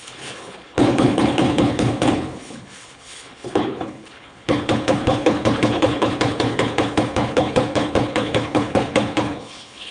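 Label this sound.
body hammer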